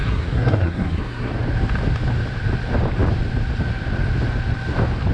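Motorboat engine running steadily under way, a constant low drone, with wind buffeting the microphone.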